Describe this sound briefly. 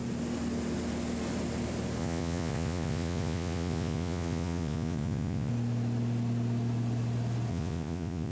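Light propeller aircraft's engine droning steadily in flight, heard from inside the cabin, with a constant low hum under a loud rush of air.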